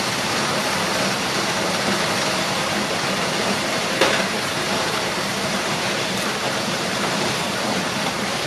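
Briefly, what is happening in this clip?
Portable cassette gas stove burner running with a steady hiss under an aluminium foil pan of simmering udon.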